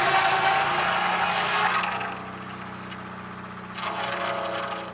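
Small sawmill running: a steady engine hum under the whine of the saw cutting a log. The cutting is loudest for the first two seconds and swells again about four seconds in.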